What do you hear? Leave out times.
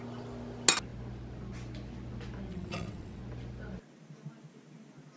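Sharp clinks and knocks of a glass jar and a stainless steel frying pan being handled on a stovetop.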